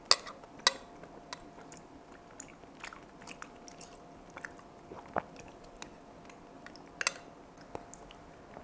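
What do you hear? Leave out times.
Eating oatmeal.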